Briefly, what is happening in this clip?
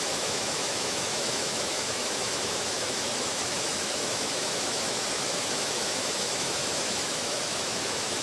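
Small waterfall pouring over a ledge and splashing into a pool below: a steady, unchanging rush of falling water.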